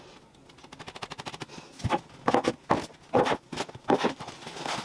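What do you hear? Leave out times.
Books being pulled off a shelf and stacked into a plastic laundry basket: a quick, irregular run of knocks, taps and rustles.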